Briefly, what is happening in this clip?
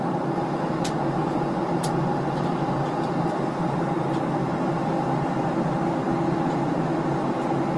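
Steady drone inside an airliner cabin in flight: engine hum with a few steady tones over the rush of air, and now and then a faint click.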